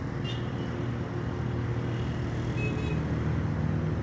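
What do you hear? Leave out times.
Steady low rumble of motor-vehicle traffic on the road below, growing a little louder mid-way, with a few faint short high-pitched tones.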